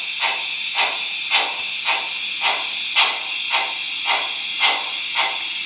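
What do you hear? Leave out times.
Model steam locomotive's simulated exhaust.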